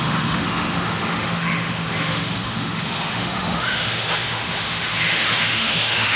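Outdoor ambience: a steady high-pitched insect drone over a low, steady background hum.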